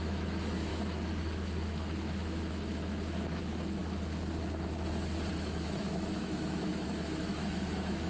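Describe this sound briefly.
Skid steer's diesel engine running steadily under load while its grader attachment blade pushes and rolls loose crushed gravel.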